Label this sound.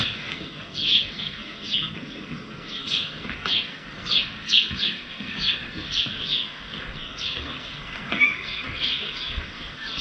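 birds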